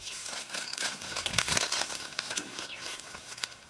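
Crackling and rustling of dry twigs and brush as someone pushes through undergrowth on foot, loudest in the middle. A high bird call sliding downward sounds twice.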